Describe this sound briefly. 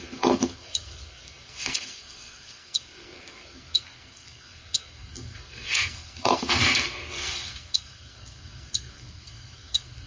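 Small metal tools on a watch movement: tweezers and a hand-setting tool tapping, clicking and scraping, loudest in two short clusters.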